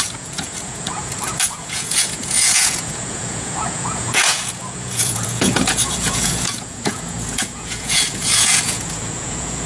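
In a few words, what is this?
BB gun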